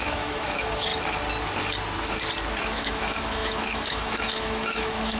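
Metal hand trowel scraping and clicking against packed soil and small stones: a run of short, irregular scrapes.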